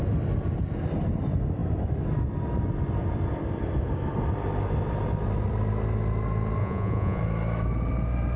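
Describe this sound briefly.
Suzuki Burgman 650 maxi-scooter's parallel-twin engine running while riding, under a heavy rumble of wind and road noise.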